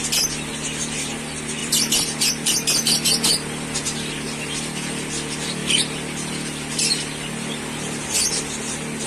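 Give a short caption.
Fischer's lovebirds calling.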